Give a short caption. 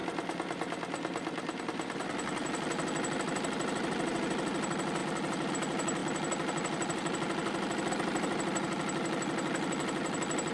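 Vintage Emdeko mechanical sewing machine running steadily with rapid needle strokes. It is sewing a cam-driven decorative stitch set to a short stitch length, giving a dense satin-like stitch.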